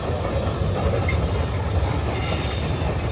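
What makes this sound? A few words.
train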